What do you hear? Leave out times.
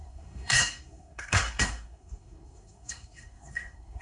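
Eggs being cracked open into a ceramic mixing bowl.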